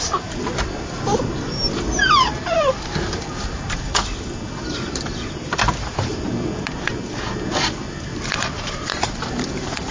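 A Labrador dog whimpering, with a quick run of falling whines about one and a half seconds in. Sharp clicks follow in the second half.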